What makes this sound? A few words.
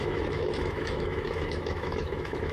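turntable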